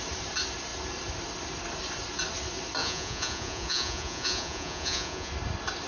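Metal spatula clinking and scraping against a wok as noodles are stir-fried, with irregular sharp strikes about once or twice a second over a steady sizzle.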